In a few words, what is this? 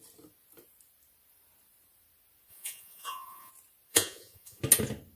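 spoon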